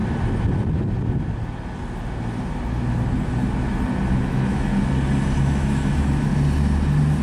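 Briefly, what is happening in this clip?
A train moving through the station.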